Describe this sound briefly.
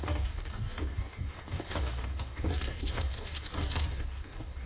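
Team of two horses being driven in harness.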